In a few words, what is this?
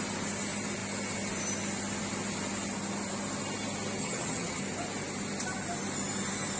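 asphalt paver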